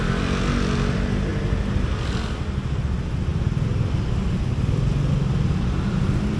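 Motorcycle engine running steadily while riding in city traffic, with wind rumbling on the microphone. A rush of higher noise fades out about two and a half seconds in.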